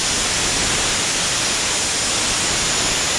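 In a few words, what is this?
steam locomotive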